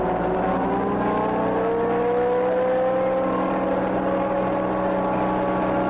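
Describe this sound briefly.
Komatsu WA75 wheel loader's diesel engine running loud under way.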